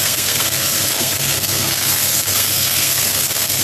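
Cut potato pieces sizzling steadily in hot mustard oil in a wok, just after being tipped in to fry.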